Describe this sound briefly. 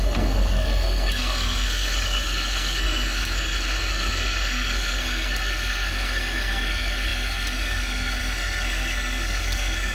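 Big Boy 4014 steam locomotive standing at work, with a steady mechanical hum and whine from its auxiliary machinery.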